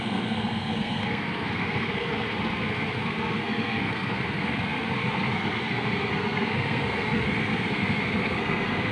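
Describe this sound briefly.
Two WAG-9HC electric locomotives coupled back to back, hauling a freight train slowly past: a steady hum with rolling noise from wheels on rail.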